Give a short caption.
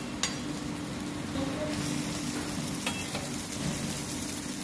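Eggs frying on a flat-top griddle: a steady sizzle.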